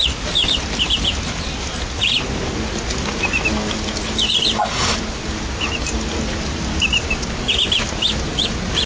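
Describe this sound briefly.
Muscovy ducklings peeping.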